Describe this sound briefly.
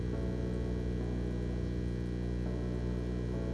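A steady low hum made of several pitches.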